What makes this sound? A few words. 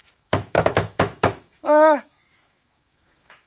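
knocking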